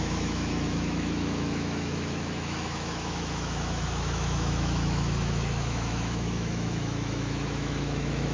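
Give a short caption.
Pressure washer engine running steadily, with the even hiss of a rotary surface cleaner spraying water onto a concrete floor.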